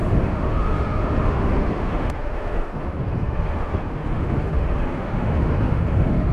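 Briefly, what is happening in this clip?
Steady low wind buffeting on a helmet-mounted action-camera microphone, with the motorcycle's engine running underneath as the bike rides along.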